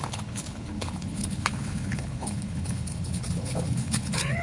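Scattered light clicks and rustles, then near the end a cat begins one long meow that rises and then levels off.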